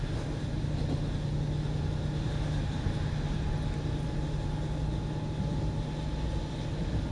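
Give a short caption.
Onboard sound of a JNR KiHa 40 single-car diesel railcar under way: the diesel engine drones steadily over the wheel and track rumble.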